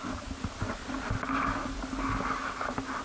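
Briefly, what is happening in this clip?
Wind buffeting a kayak-mounted camera microphone over water sloshing against a hull under sail.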